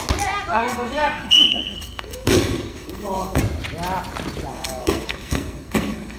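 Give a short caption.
Rally in a women's air volleyball game.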